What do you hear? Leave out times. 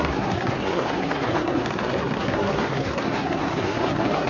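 Honda Vario 125 scooter being ridden: its engine note rises as it picks up speed.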